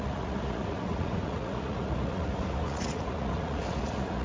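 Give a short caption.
A bus engine idling steadily with a low, even rumble.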